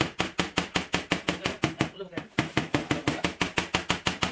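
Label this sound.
scraper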